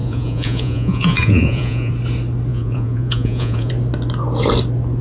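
Metal cutlery clinking against a dish a few times, the loudest clink about a second in with a short ringing after it, over a steady low hum.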